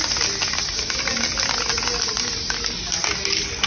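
Aerosol spray paint can hissing steadily as black paint is sprayed onto paper, with faint background voices.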